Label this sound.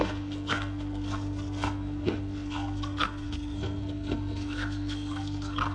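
freezer frost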